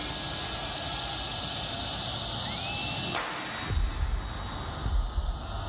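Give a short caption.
A steady wash of noise from a large stadium crowd.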